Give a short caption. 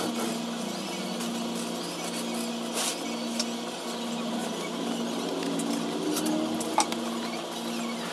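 Scattered light clicks and taps of hand work on a dismantled scooter engine, over a low hum that cuts in and out in a regular pattern.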